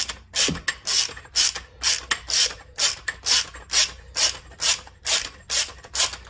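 Hand ratchet worked back and forth, a short run of pawl clicks on each return swing, a little over two a second, as it unscrews the now-loosened retaining bolt from the inner tube of a Yamaha XT500 fork leg.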